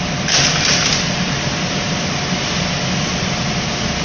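Steady mechanical hum of a commercial kitchen's ventilation, with two brief sharp noises about half a second and a second in.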